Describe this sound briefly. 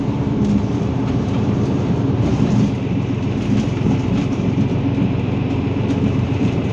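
Interior sound of a Mercedes-Benz Citaro G C2 articulated city bus.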